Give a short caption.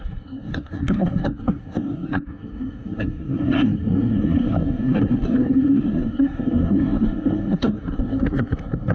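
Motorboat engine running with a steady hum under wind rushing on the microphone, with scattered sharp knocks.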